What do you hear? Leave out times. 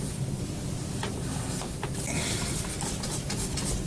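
Paintbrush working oil paint on a stretched canvas: faint scratchy strokes and light clicks scattered through.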